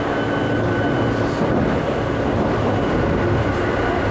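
Tokyu Oimachi Line electric commuter train running along the track, heard from inside the front car behind the driver's cab. It makes a steady rumble with a few clicks of the wheels over rail joints, and a faint whine fades away about one and a half seconds in.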